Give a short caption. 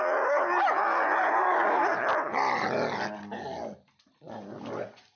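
Large dog vocalizing in play.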